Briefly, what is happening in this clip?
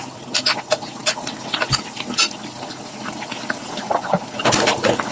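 Metal spatula stirring chicken in a simmering cream sauce in a pot: irregular wet clicks, taps and scrapes of the spatula against the pan.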